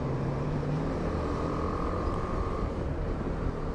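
A BMW G 310 GS's single-cylinder engine running steadily at highway cruising speed, with wind rumbling on the microphone. A truck is overtaken.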